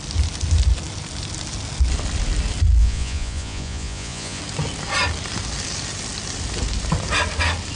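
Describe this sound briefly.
Beef smash burger patties and potato wedges sizzling steadily on a hot Blackstone flat-top griddle.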